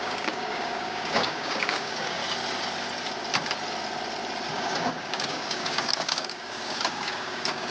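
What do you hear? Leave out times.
Mini excavator (ユンボ) engine running steadily while its grab attachment tears into a wooden house wall.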